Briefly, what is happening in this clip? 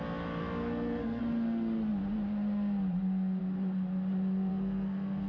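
Honda Civic EP3 race car's four-cylinder engine running hard on track.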